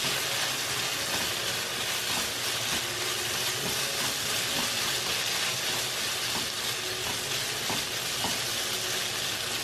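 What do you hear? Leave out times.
Minced pork and eggplant sizzling in a nonstick frying pan while being stirred and scraped with a silicone spatula, with scattered light knocks of the spatula against the pan.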